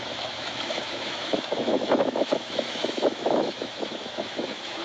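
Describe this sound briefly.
Choppy floodwater surging over a stone waterfront walkway in strong wind: a steady rush of wind and water.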